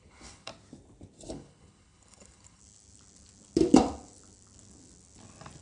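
Kitchen cookware being handled: a few light clinks, then a loud double knock with a short ring about three and a half seconds in.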